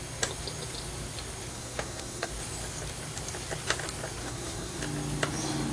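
Small screws and a screwdriver clicking and tapping against a plastic radio case and circuit board while the radio is put back together: scattered sharp clicks, the loudest near the end. A low hum comes in during the last two seconds.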